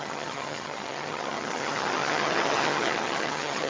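Water rushing and splashing along the hull of a sailing yacht under sail, swelling a little about halfway through.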